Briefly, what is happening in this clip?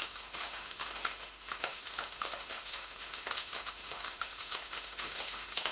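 Wire whisk beating eggs into a butter-and-sugar batter in a bowl.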